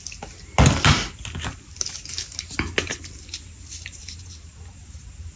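Plastic paint squeeze bottles being handled and swapped with gloved hands: two sharp knocks about half a second in, then scattered crinkly crackles for a few seconds.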